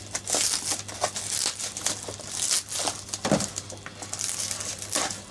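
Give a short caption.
Tightly wound plastic packaging wrap being slit, torn and crinkled open by hand, with irregular crackling and ripping.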